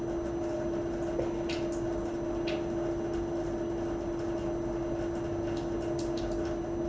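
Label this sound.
hum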